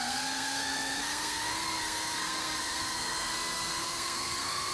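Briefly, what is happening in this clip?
FPV quadcopter's brushless motors and propellers, recorded by its onboard camera.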